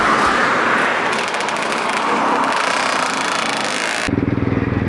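Motorcycle engines heard across an open road as a steady rushing noise, without a clear single engine note. About four seconds in it cuts abruptly to a motorcycle engine idling close by, low and even.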